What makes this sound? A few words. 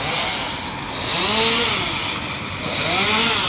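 chainsaw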